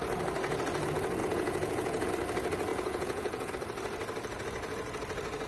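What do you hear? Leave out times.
Electric domestic sewing machine running.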